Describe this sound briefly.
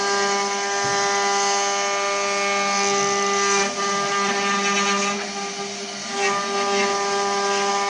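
Eight-spindle 4-axis CNC wood router carving wooden workpieces: a steady spindle whine over the rasp of router bits cutting wood.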